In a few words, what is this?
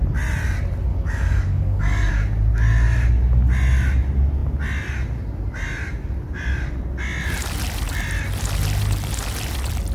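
bird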